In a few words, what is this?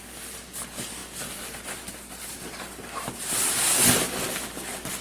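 fabric rustling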